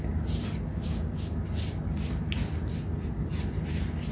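Pastry brush stroking egg wash over a raw pie crust: faint, soft repeated brushing strokes, about two a second, with a small tick near the end.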